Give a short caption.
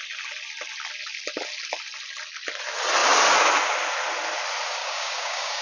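Chicken pieces deep-frying in hot oil in a steel wok.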